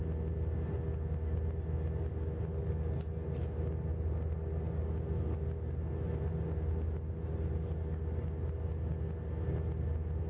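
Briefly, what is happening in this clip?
Airbus A320 cabin beside its IAE V2500 turbofan engine during the climb: a steady, loud low rumble with constant engine hum tones over it.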